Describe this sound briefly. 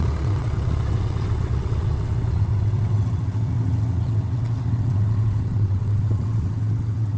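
John Deere tractor's diesel engine running steadily under load as it works a wet, muddy field on cage wheels.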